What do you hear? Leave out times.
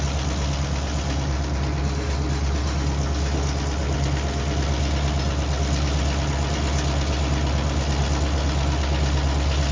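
EMD diesel-electric locomotive engine running loudly as the freight train pulls away.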